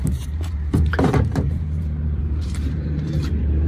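A few clicks and a door-like knock about a second in as the Tesla Model Y's driver's door is opened after unplugging from the charger, followed by a steady low hum that slowly grows louder.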